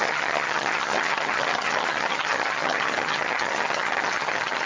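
Audience of high-school football players applauding: dense, steady clapping from many hands.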